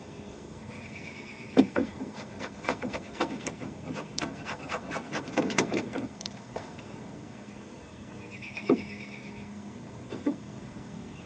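Hand chisel paring and scraping the end of a timber rafter: a quick run of sharp, irregular cuts and scrapes in the middle, then a couple of single cuts near the end. A short high trill, likely a bird, comes twice.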